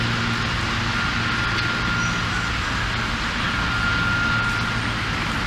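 Steady city street noise: a low engine-like hum, with a thin high steady tone that fades out and returns.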